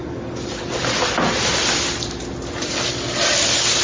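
Tissue paper and a paper gift bag rustling and crinkling as a wrapped pot is unwrapped, with a single sharp knock about one and a half seconds in. The rustling grows louder near the end.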